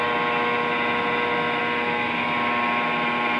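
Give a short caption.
Clausing Boravia SUS63H2000 engine lathe running under power, its spindle turning and its headstock gearing giving a steady hum of several held tones.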